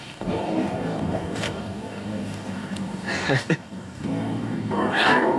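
Recorded mountain lion growling, played loud through a large speaker: two long low growls with a short falling cry between them about three and a half seconds in.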